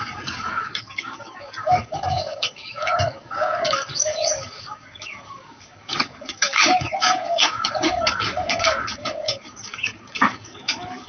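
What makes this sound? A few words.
dove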